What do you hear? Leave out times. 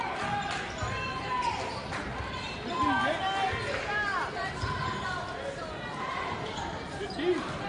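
A basketball being dribbled on a hardwood gym floor, with sneakers squeaking in short chirps as players cut and stop, over a murmur of voices from the crowd.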